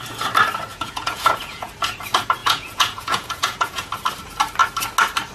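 Hand screwdriver clicking rapidly and unevenly, several clicks a second, as it drives a 4 mm screw back into the motorcycle's side cover.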